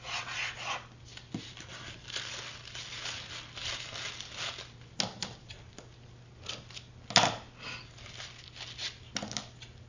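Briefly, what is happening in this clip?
Crepe streamer paper rustling and crinkling as it is handled and pressed down onto foam board, with two sharp scissor snips.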